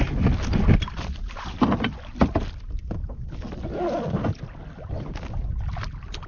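Sea water slapping and splashing against the hull of a small outrigger boat, with wind buffeting the microphone and irregular knocks.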